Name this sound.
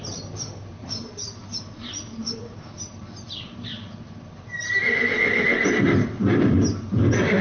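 mule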